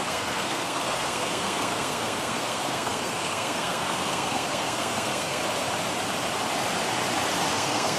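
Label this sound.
rain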